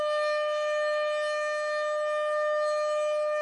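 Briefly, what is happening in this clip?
ASC OM-120 omnidirectional electromechanical warning siren sounding its weekly test.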